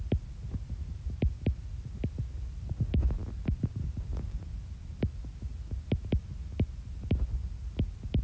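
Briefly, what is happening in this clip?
Stylus tip tapping and clicking on a tablet's glass screen while handwriting, with light, irregular clicks over a low hum.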